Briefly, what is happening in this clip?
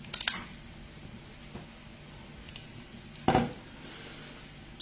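Sharp clicks and light knocks, about eight at uneven intervals, from a cordless hair clipper's plastic body and length-adjustment lever being handled.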